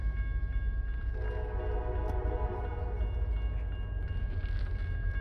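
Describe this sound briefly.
Lead CSX locomotive's air horn sounding the grade-crossing signal, long, long, short, long, over the steady ringing of the crossing bell.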